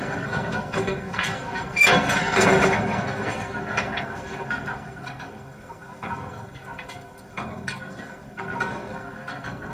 Rue de Mirepoix, Toulouse, France - metalic vibration 02
wind, scaffolding, metal moving structure
Captation : ZOOMh4n + AKG C411PP